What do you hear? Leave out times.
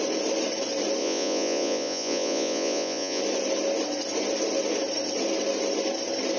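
A power tool running steadily, an even whine with no pauses or changes in speed.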